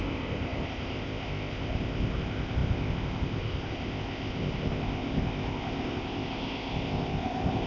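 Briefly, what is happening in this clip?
683 series electric express train pulling out and accelerating past: running noise of wheels on rails.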